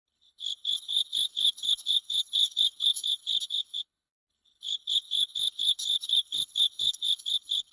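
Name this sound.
insect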